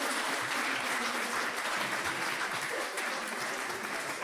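Audience applauding: a roomful of people clapping, dense and steady at first, then slowly dying down in the second half.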